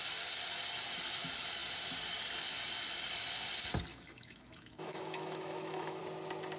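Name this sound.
faucet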